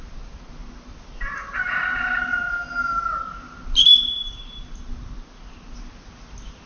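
A rooster crows once, a call of about two seconds that falls slightly in pitch. About four seconds in comes the loudest sound, one short, sharp blast of a dog-training whistle, the single toot that signals a retriever to sit in a double-T drill.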